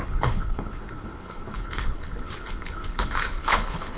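Foil trading-card pack being handled and torn open, its wrapper crinkling and crackling in short snaps, loudest about three seconds in.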